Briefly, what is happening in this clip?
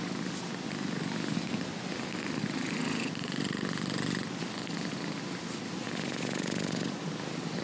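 A house cat purring quietly and steadily while it is stroked and massaged.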